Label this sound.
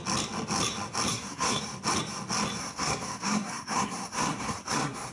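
dovetail saw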